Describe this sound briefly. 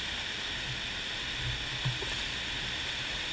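Steady rush of a fast-flowing mountain stream.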